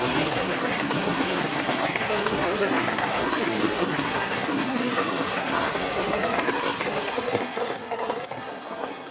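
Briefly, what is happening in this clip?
Green Bay & Western freight cars rolling past on the rails, with a steady rumble and clatter of wheels.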